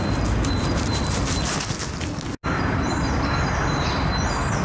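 Small dog running over dry fallen leaves, its paws rustling and crunching louder as it nears, loudest about one and a half seconds in. After a brief cut-out, small birds call with short high chirps several times.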